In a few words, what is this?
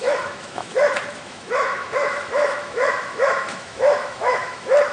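dog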